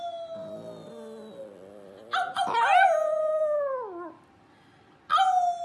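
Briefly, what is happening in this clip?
Small dog howling, about six howls in a row, each starting sharply and sliding down in pitch.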